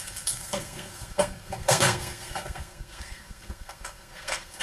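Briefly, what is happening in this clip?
Filled dough sizzling with a steady hiss in an electric pie maker as its lid is opened.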